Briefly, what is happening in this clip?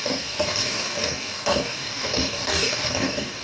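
A large metal spoon scraping and knocking around a metal pan while stirring chicken and ground spices frying in oil, over a steady sizzle.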